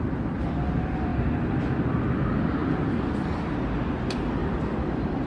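Steady low rumble of city street traffic and outdoor ambience, even in level throughout, with a faint click about four seconds in.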